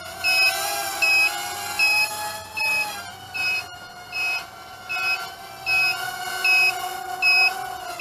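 Whine of a micro quadcopter's Chaoli 8.5 mm coreless brushed motors and propellers in flight, with its low-voltage buzzer beeping about every three-quarters of a second: the battery is flat. Near the end the whine drops in pitch and stops, and the beeping stops with it, as the motors spin down.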